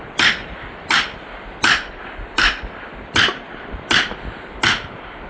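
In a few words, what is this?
impacts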